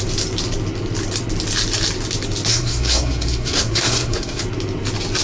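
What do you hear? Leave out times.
Foil wrapper of an Upper Deck Synergy hockey card pack being torn open and crinkled.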